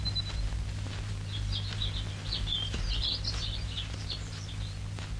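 Small birds chirping in quick, short, high calls, busiest in the middle, over scattered crunches of footsteps on dry leaves and twigs and a steady low hum.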